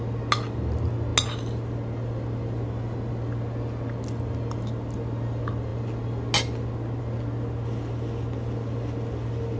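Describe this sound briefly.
Metal spoon and fork clinking against a dinner plate while eating.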